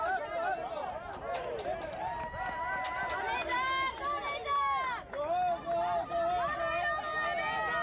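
Spectators and players yelling and cheering on a hit in a youth baseball game: several voices shouting over each other in long, drawn-out calls that rise and fall.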